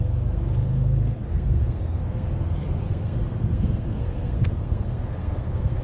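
Low rumble of a motor vehicle engine running nearby. It drops off about one and a half seconds in, leaving a rougher low rumble, with a faint click later on.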